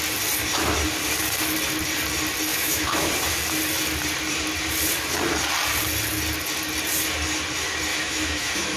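Green peaberry coffee beans scooped by hand and let fall back onto a heap of beans, with louder pours about a second and a half, three and five seconds in, over a steady hum and hiss.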